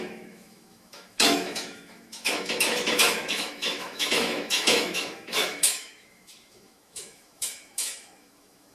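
Metal slide-bolt latch and wire cage door rattling and clanking as a cat paws at the bolt. There is one clank at the start, a quick run of clanks from about one to five and a half seconds in, then three single clanks.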